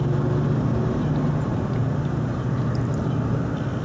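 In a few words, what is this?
horn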